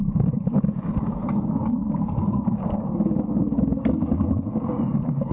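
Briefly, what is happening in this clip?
Sound picked up underwater during an underwater hockey game: a loud, muffled rumble of churning water and bubbles from the players, broken by many sharp clicks and knocks of sticks and the puck on the tiled pool floor.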